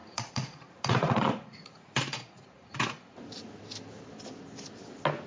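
Metal tools and parts clinking and knocking as they are handled, with a loud metallic rattle about a second in and a sharp knock near the end.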